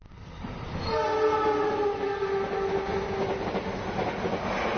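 Passenger train's horn sounding one long blast of about two and a half seconds from about a second in, its pitch sagging slightly. Then the rumble and wheel clatter of the moving train grows louder.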